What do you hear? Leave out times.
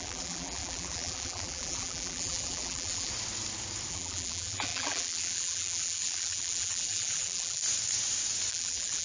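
Chili sambal sizzling and frying in a stainless steel pot, with a steady hiss throughout. A wooden spoon stirs it.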